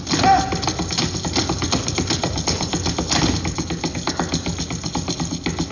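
Rapid tap-dance footwork: a fast, even patter of shoe taps on the stage floor, with a louder hit about half a second in and a few stronger accents later.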